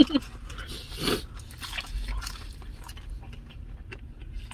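Close mouth sounds of someone chewing a birria taco: small wet clicks and crunches, with one louder bite about a second in.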